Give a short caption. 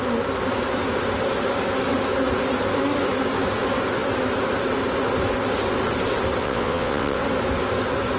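A newly hived swarm of honey bees buzzing around the hive box and its entrance as they move in: a steady hum with several pitches.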